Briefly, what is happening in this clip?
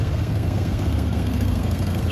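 A line of motorcycles, mostly cruisers, riding slowly past one after another, their engines making a loud, steady low rumble.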